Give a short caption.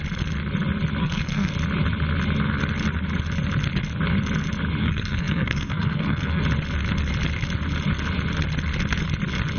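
Steady wind rush and road noise from a racing bicycle ridden at speed in a criterium.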